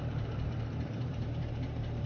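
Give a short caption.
Steady rumble of a twin-engine jet airliner's engines as it rolls out along the runway just after touchdown.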